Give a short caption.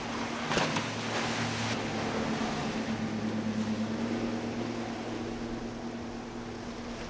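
Wind and surf noise on the microphone, with a motorboat engine droning steadily and growing louder as the boat runs close through the chop.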